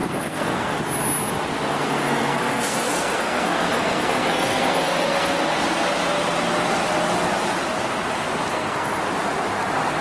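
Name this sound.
trolleybus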